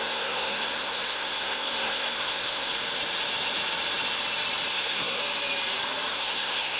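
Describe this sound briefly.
VEVOR MD40 1100 W magnetic drill running a 12 mm annular cutter through about 10 mm thick steel plate.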